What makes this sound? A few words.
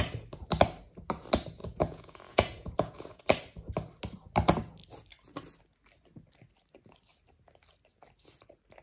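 dog chewing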